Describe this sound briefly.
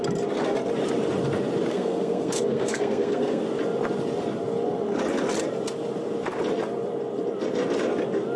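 Scrap metal and junk furniture being shifted and dropped on a trailer while unloading.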